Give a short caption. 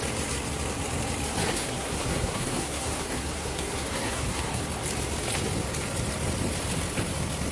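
Long farm tractor's engine running steadily under load while pulling a rear-mounted rotary tiller through garden soil.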